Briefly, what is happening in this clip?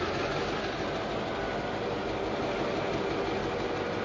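Chicago Central diesel-electric locomotives, led by unit 8234, running under power as they move past with a coal train.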